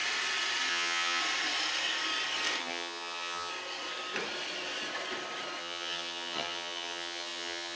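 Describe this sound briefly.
iRobot Roomba 520 robot vacuum running on a parquet floor: the steady whirring hiss of its vacuum motor and brushes with a faint high whine, broken by a few sharp knocks.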